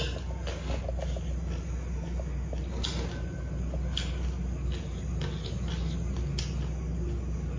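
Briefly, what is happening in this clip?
Eating sounds: chewing with a few sharp clinks of a steel spoon against a ceramic plate, about six in all, over a steady low hum.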